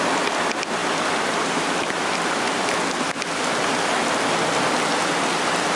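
Heavy rain falling steadily, a dense, even hiss, with a couple of faint taps about half a second in and near the middle.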